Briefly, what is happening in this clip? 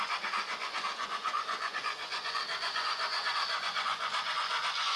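Model steam locomotive 'City of Sheffield' with a DCC sound decoder, playing fast, even steam-exhaust chuffs through its small onboard speaker as it runs.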